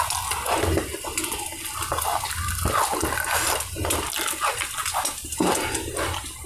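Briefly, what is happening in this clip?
Chewing and crunching of crisp dosa eaten close to the microphone: many small, sharp, irregular clicks and crunches, fairly quiet.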